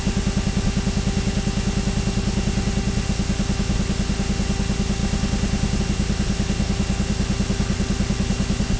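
8mm film projector running: a steady, rapid mechanical clatter with a low hum underneath, even throughout.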